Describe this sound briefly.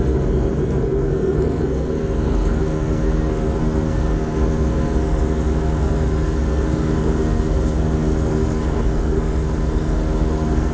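Bombardier Q400's Pratt & Whitney PW150A turboprop engine and propeller heard from inside the cabin while taxiing: a steady, loud drone with several held tones and no change in power.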